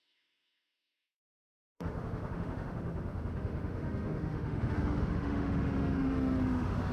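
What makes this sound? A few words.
motorcycle engine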